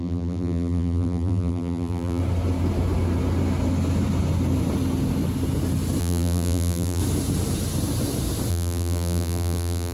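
Istobal in-bay automatic car wash running: a steady low hum under a hiss that grows louder about five seconds in.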